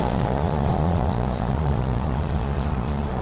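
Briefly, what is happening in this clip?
Low steady rumble of an approaching G class diesel locomotive, heard at a distance, with wind buffeting the microphone.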